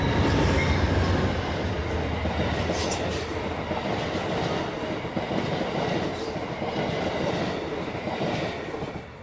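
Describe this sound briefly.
A passenger train passing close by, its wheels clicking over rail joints with some squeal.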